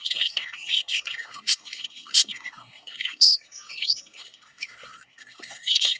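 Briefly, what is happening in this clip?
A group of budgerigars chattering and warbling: a dense, unbroken stream of quick high chirps and squawks.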